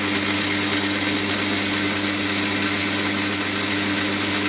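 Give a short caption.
Metal lathe running while turning a 304 stainless steel shaft: a steady machine hum with a high thin whine that comes and goes.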